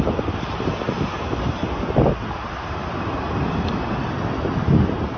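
Wind on the microphone: a steady low rumble, with brief gusts about two seconds in and again near the end.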